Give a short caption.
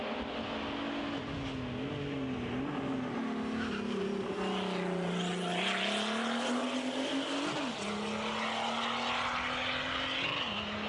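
Turbocharged 2.8-litre VR6 engine of a VW Golf IV hillclimb race car at full race effort.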